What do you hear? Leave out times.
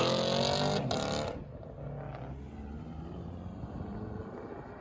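A car engine accelerating hard, its pitch climbing.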